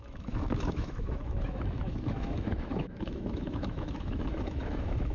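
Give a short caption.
Mountain bike descending a dry dirt-and-rock single track at speed: wind rushing over the camera's microphone with the low rumble of the tyres on the trail and scattered clicks and rattles from the bike.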